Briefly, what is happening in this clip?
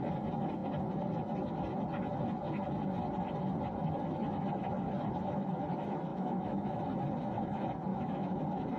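Steady rain falling on a wooden deck: an even wash of many small drop hits, dull rather than hissy, with most of its weight in the low and middle range.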